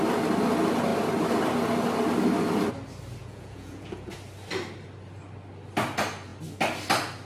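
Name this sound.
coffee grinder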